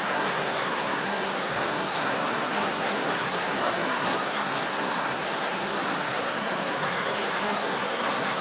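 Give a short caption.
Strings of firecrackers going off without a break.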